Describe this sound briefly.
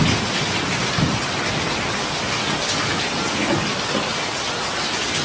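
Steady downpour of rain falling on a paved street and roofs.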